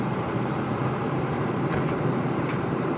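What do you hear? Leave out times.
Steady running of idling fire-rescue truck and ambulance engines.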